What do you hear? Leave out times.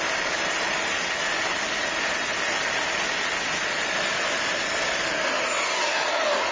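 Ingco PBS12001 1200 W belt sander running free with no load: a steady high whine from the motor and spinning belt.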